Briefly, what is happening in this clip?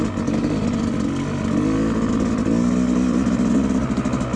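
Two-stroke dirt bike engine being ridden, revving up and down over and over as the throttle is worked.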